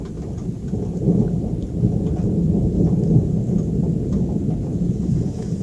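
Distant rolling thunder, a continuous low rumble that grows louder about a second in, with faint ticks of rain.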